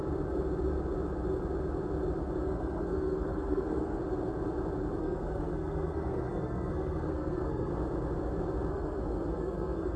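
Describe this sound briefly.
A steady, unchanging low drone over a deep rumble, with no beat or breaks.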